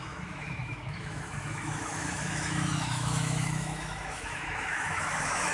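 Road traffic, with a motorcycle engine growing louder as it rides past, loudest about three seconds in.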